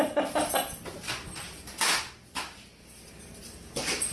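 A dog's claws clicking quickly on a tile floor as it runs off. About two seconds in there is one sharp slap, with a smaller one just after, as the pet-door flap swings shut behind it.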